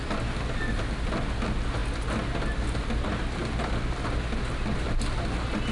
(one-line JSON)
{"title": "南島金崙診所, Jinlun, Taimali Township - rain", "date": "2018-04-13 19:26:00", "description": "rain, traffic sound, Village Message Broadcast Sound\nBinaural recordings, Sony PCM D100+ Soundman OKM II", "latitude": "22.53", "longitude": "120.96", "altitude": "41", "timezone": "Asia/Taipei"}